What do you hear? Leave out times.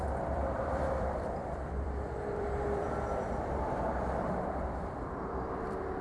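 Airbus A380-800's four Engine Alliance GP7200 turbofans on final approach with gear down: a steady jet engine noise with a deep rumble underneath.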